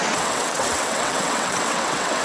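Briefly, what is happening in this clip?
Insects trilling in one steady high-pitched tone over faint outdoor noise.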